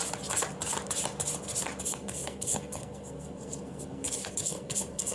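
A tarot deck shuffled by hand, a quick run of soft card flicks and riffles, easing off about halfway through before a second run of shuffling.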